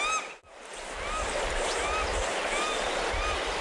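Shallow stream running over stones, with a short high chirp repeating about twice a second over it. Everything cuts out briefly about half a second in, then fades back up.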